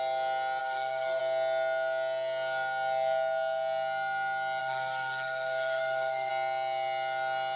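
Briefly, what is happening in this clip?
Federal Signal Thunderbolt 1000T rotating outdoor warning siren sounding its Alert signal: a loud, steady chord-like tone at a fixed pitch that swells and fades slowly as the horn turns.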